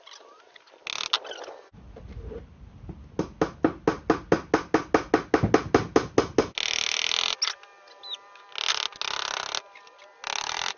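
Hammer driving a nail into a wooden birdhouse roof panel: a quick, even run of light taps, about six a second, lasting about three seconds. Several short bursts of hissing noise follow.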